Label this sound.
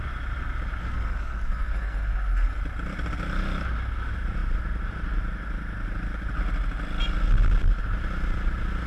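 motorcycle engine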